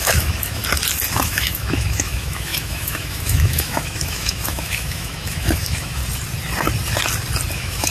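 Irregular wet clicks and mouth smacks from macaques close to the microphone as a newborn macaque nurses at its mother's nipple.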